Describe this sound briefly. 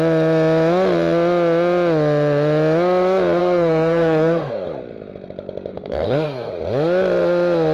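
Holzfforma G366 two-stroke chainsaw cutting into a tree trunk at full throttle, its pitch dipping under the load.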